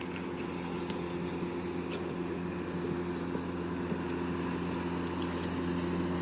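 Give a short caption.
A steady engine hum at a constant pitch, slowly growing louder.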